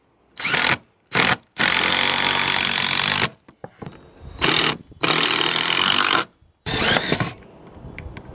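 DeWalt 20V cordless impact driver driving screws through a board into a roof beam. It runs in bursts: a few short starts, then two longer runs of a second or two each.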